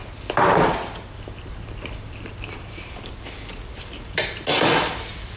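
A man chewing a mouthful of sausage, with two short, louder clatters about half a second in and just before the end as a plate and a water glass are handled on a wooden table.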